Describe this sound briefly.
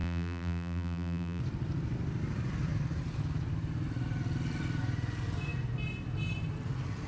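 Motorcycle traffic on a busy street: engines running steadily close by.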